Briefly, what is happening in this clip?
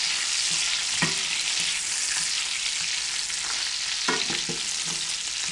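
Butter, garlic and anchovies sizzling steadily in a stainless steel skillet while a wooden spoon stirs them, the anchovies breaking down into the butter.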